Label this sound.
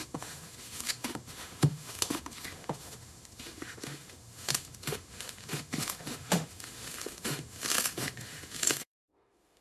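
slime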